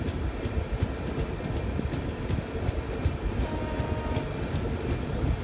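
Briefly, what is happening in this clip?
Train running on the track with a steady rumble.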